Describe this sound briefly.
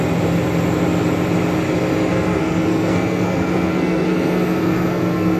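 Boeing 737-800 jet airliner running on the apron during pushback by a tug: a steady jet whine and hum.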